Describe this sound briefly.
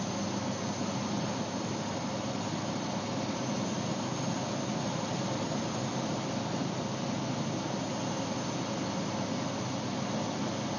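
Evektor SportStar light aircraft's piston engine and propeller droning steadily, heard from inside the cockpit, with a steady low hum under the rush of noise.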